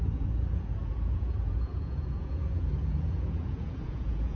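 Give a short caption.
Steady low rumble of city traffic below a high-rise balcony.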